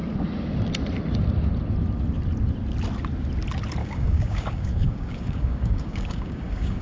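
Wind buffeting the microphone in a steady low rumble, with a few faint clicks and ticks from a baitcasting reel being handled and cranked.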